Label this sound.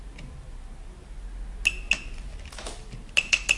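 clicking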